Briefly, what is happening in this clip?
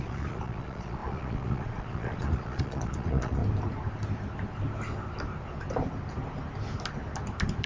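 Computer keyboard typing in a few short runs of keystrokes.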